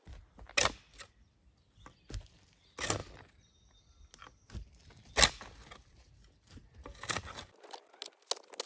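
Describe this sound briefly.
Hand trail-building tools working dirt: a quick run of small clicks and scrapes.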